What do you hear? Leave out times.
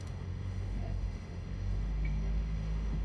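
Car interior: the low, steady rumble of the engine and tyres as the car rolls slowly along, swelling and easing now and then.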